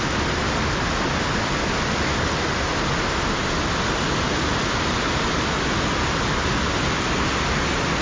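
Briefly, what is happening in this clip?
Loud, steady rush of white water in a mountain headwater stream.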